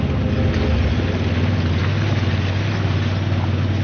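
Side-by-side UTV engine running steadily at low trail-crawling speed, a continuous low drone.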